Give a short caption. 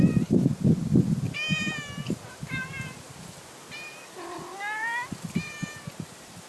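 A cat meowing repeatedly.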